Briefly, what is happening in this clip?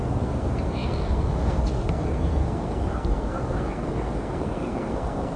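Outdoor winter ambience: a steady low rumble with a few short, faint bird calls scattered through it.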